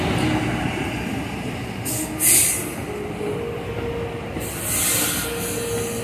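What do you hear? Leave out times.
New Jersey Transit Multilevel coach train rolling past, a steady rumble of wheels on rail with thin squealing tones that come and go, getting gradually quieter.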